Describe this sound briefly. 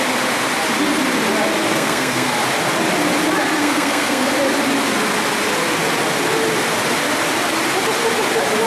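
Water running steadily through a concrete fish-rearing tank at a salmon hatchery, with indistinct voices talking over it throughout.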